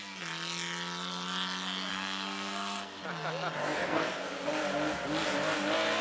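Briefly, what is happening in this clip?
Historic rally cars, a Porsche 911's flat-six among them, revving hard through tight hairpins, one after another. The engine note climbs and drops again and again with gear changes and lifts off the throttle for the bends.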